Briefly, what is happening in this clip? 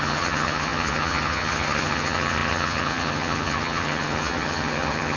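Hino diesel engine of a rear-engined coach idling steadily, heard close to the rear engine grille.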